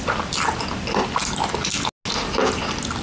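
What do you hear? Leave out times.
Close-miked chewing and biting of grilled chicken dipped in sambal: irregular wet smacks and sharp mouth clicks.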